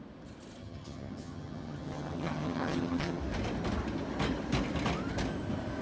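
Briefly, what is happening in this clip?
Tram passing by, its wheels clattering over rail joints with many sharp clicks.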